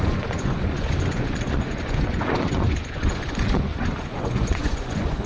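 Mountain bike rolling down a bumpy dirt singletrack, picked up by a camera mounted on the rider: wind buffeting the microphone over the rattle and knocks of the bike on the trail. The sound cuts off suddenly near the end.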